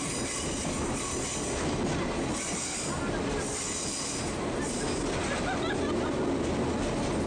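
Sagano Romantic Train's open-air coach running on its rails, a loud steady rumble of wheels and running gear with several bouts of high squealing hiss from the wheels. The train passes into a tunnel partway through.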